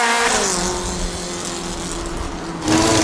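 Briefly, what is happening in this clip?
Older street motorcycles accelerating past one after another, each engine's pitch climbing as it revs through the gears and dropping back at each shift, with abrupt changes from one passing bike to the next.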